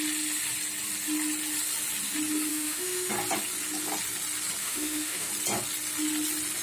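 Penne pasta and onion-tomato masala sizzling steadily in a nonstick frying pan on the gas flame, with a few light knocks of utensils against the pan around the middle. A low hum comes and goes underneath.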